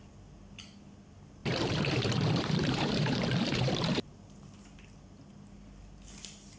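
A person drinking from a small paper cup held close to the microphone: a loud, rushing liquid sound that starts abruptly a little over a second in, lasts about two and a half seconds and cuts off suddenly.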